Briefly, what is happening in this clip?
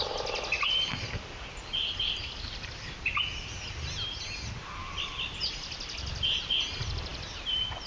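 Several wild songbirds chirping, calling and trilling, their short phrases overlapping throughout, over a faint low rumble.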